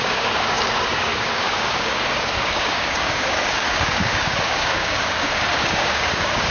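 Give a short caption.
Shallow creek water running over rocks: a steady rush and babble.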